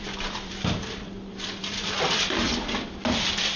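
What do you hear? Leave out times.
Metal baking sheet and oven racks clanking in an open oven as the tray is handled.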